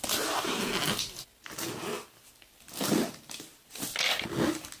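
A knife slitting open a parcel's packaging, with tearing and crinkling of the wrapping: one long cut, then three shorter ones.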